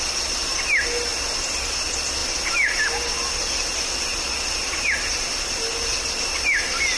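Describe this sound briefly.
Rainforest dawn ambience: a steady high drone of cicadas and crickets.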